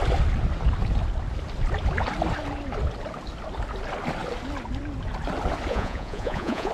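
Shallow creek water splashing and sloshing, with gusts of wind rumbling on the microphone.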